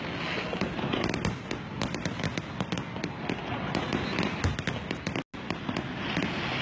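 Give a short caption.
Aerial fireworks display.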